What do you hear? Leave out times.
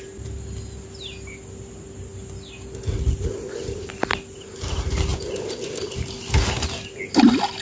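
Outdoor riverbank ambience.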